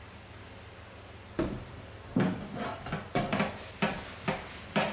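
Dishes, pots and cutlery clattering in a kitchen: a quick, irregular run of sharp knocks and clinks that starts a little under one and a half seconds in, after a quiet moment.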